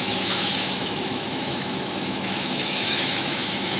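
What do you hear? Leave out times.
A strong jet of water from a hose hisses and splashes across a wet tiled floor without a break, over a steady machine hum.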